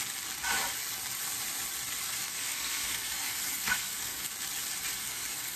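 Spaghetti sizzling in a skillet with bacon, bacon fat and garlic, a steady sizzle, while it is tossed with tongs, with a couple of faint ticks.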